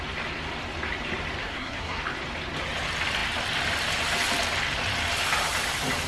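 Battered ling cod deep-frying in hot oil in an electric deep fryer: a steady sizzle that grows louder and brighter about two and a half seconds in, as the lid comes off and the basket is raised out of the oil.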